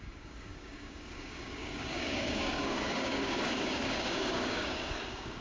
Sound effects > Vehicles
Tram 2025-10-27 klo 20.13.01
Finland, Public-transport, Tram